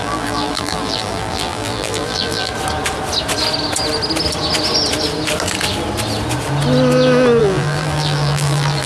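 Crisp bites and chewing on unripe green mango, heard as scattered short crunches, over birds chirping. A low steady buzz sets in near the end.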